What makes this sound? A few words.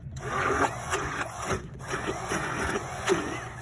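immersion blender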